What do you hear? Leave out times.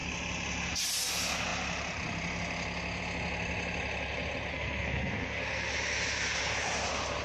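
New Flyer Xcelsior XD40 diesel city bus pulling away from a stop.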